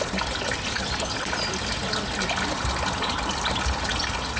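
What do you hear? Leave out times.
Steady trickle and splash of a fountain's thin spout pouring into a stone water trough.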